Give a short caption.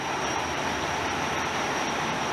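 Steady din of idling emergency-vehicle engines and traffic, with a faint high steady whine.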